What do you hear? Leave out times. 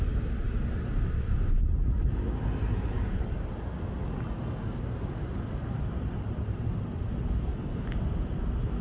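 Outdoor traffic noise from a road alongside, under a steady low rumble of wind on the microphone.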